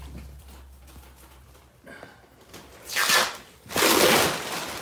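Rustling and rubbing handling noise from a phone being moved on its mount, in two short bursts about three and four seconds in.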